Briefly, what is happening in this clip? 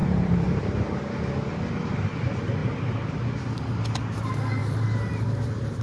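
A motor vehicle engine running close by.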